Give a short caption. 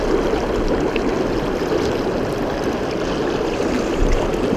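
Madison River current rushing over rocks in shallow riffles: a steady, even wash of moving water, with a few faint ticks.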